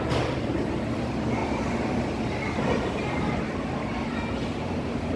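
Taipei Metro (MRT) train running, a steady, even noise of wheels on rail.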